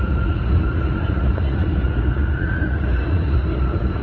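Tsukuba Express electric train running at speed on elevated track, heard from inside the train: a steady deep rumble with a steady high whine on top that swells briefly a little past halfway.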